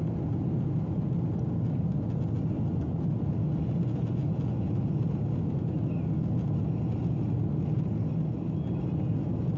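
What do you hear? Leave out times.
Steady jet airliner cabin noise, the engines and rushing airflow heard from inside the cabin as a deep, even rumble.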